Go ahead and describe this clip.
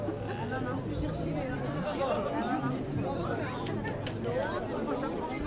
Soundscapes > Urban
250714 22h23 Albi Place du petit poulain - Firework
Subject : Recording the 23:00 fireworks in Albi from Place du petit poulain. Here a long form recording limiter applied. Date YMD : 2025 July 14 Location : Place du petit poulain Albi 81000 Tarn Occitanie France. Sennheiser MKE600 with stock windcover P48, no filter L. Superlux ECM 999 R (with foam windcover). Weather : clear sky, a little wind during the day but I felt none while recording. Processing : Trimmed and about 17db of limiter in Audacity Notes : Sadly, the fireworks were both from the other side of the river, and from the train bridge west. So I set my MKE600 pointing in between the two... 95% were across the river so it was kind of under-used. Around 120 people Tips : Expect a little over 40db of difference between people talking ambience, and the fireworks 150m away.
Sennheiser, 81000, firework, Dual-mic, Superlux, fireworks, Outdoor, Dual-mono, explosion, Omni, 2025, 14, juillet, 14-juillet, MKE600, Tascam, fire-work, Shotgun, rocket, Occitanie, tarn, Albi, FR-AV2, july, ECM999, France, City